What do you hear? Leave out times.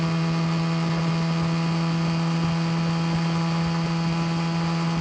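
1974 Mercury 110 9.8 hp two-stroke twin outboard motor opened up from low speed.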